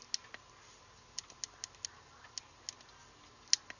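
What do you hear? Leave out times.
Small plastic buttons on a Schwinn bike computer clicking under a thumb, about two dozen short, sharp presses at an uneven pace. The wheel-circumference digits are being stepped through in setup mode.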